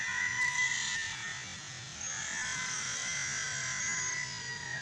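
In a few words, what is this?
animal calls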